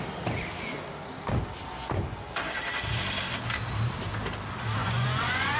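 Two car doors slamming shut, about half a second apart, on a small Chevrolet hatchback; then the engine starts and the car pulls away, its engine note rising in pitch near the end.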